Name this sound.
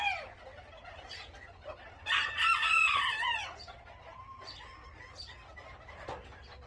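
rooster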